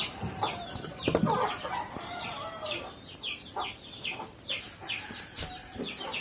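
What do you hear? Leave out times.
Chickens clucking and peeping.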